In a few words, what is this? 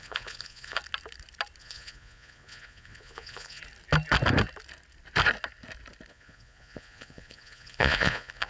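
snowboard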